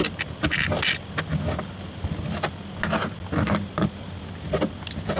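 Kitchen knife slicing raw chicken breast into strips on a plastic cutting board, with hands handling the meat: irregular taps and knocks of the blade and meat on the board, the sharpest about three seconds in.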